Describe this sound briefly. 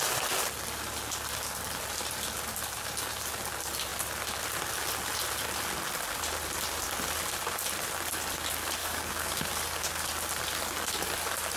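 Steady rain falling, a continuous hiss scattered with the small clicks of individual drops.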